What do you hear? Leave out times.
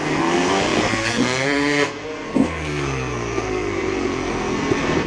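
Motocross bike engine revving up and dropping back over and over.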